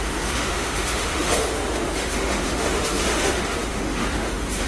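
Freight train of tank cars rolling slowly past at close range: a steady rumble of steel wheels on the rails, with a sharp clank about one and a half seconds in and another near the end.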